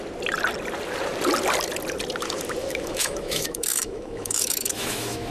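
Water pouring into a plastic measuring cup, followed by several sharp clicks and knocks as the cup is handled in the second half.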